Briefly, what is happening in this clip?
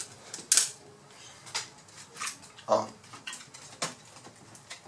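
Irregular light clicks and taps of small hand tools and the plastic and metal parts of a Lenovo B50-80 laptop being handled during disassembly, as the technician works to free the mainboard.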